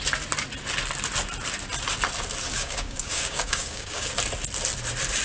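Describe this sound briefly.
Plastic-film-covered diamond painting canvas crinkling and rubbing as it is rolled back and flattened by hand, with many small crackles throughout.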